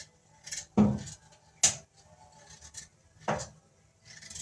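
A kitchen knife peeling a raw potato by hand over a stainless-steel sink: about five short scraping strokes, irregularly spaced roughly a second apart.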